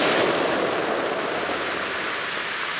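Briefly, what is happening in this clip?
Surf from the Strait of Juan de Fuca breaking and washing up over a pebble-and-cobble beach in long surges.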